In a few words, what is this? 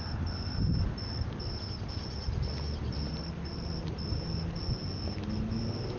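insect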